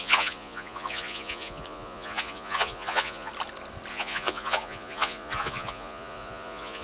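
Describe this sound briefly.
Shallow lake water splashing and sloshing in irregular bursts as a miniature schnauzer wades and steps about at the water's edge.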